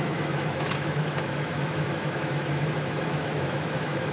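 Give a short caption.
Steady hum of a vehicle's engine and ventilation fan heard from inside the cab, with a couple of faint clicks.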